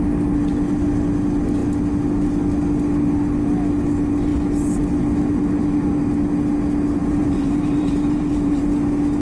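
Jet airliner landing rollout heard inside the cabin: a steady low rumble of engines and wheels on the runway, with a constant hum over it.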